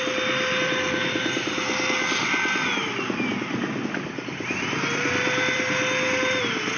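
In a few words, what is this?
air compressor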